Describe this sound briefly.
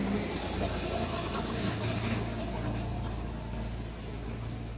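A low, steady engine rumble that slowly fades.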